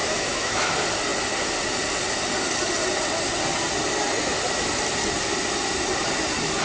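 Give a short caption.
Steady hiss of steam venting from a C11 steam tank locomotive standing on a turntable, with a few sharp clicks spread through it.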